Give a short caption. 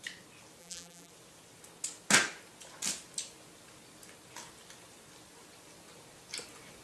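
Close-up eating sounds of fried chicken drumsticks being bitten and chewed off the bone: scattered short wet smacks and crunches.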